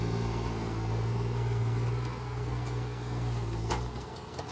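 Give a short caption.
Massey Ferguson tractor's diesel engine revving up hard and dropping back in about five repeated surges, straining under load to haul a soil-laden trolley through soft dirt where it is stuck.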